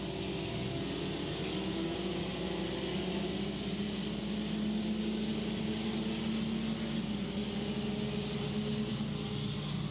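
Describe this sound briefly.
A pack of front-wheel-drive race cars running hard around a dirt oval, their engine notes wavering up and down as they go through the turns.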